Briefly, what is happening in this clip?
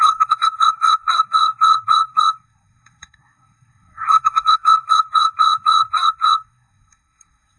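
Female zebra dove (perkutut) calling to a male.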